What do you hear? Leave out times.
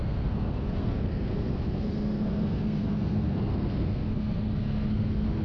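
Jet ski engine running at cruising speed, a steady droning note, mixed with wind buffeting the microphone and water rushing against the hull.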